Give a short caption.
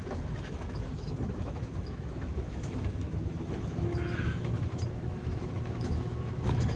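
Bus under way: a steady engine and road rumble inside the cab, with irregular rattles, creaks and knocks from the body.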